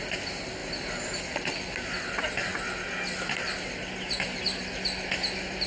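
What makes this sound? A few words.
bird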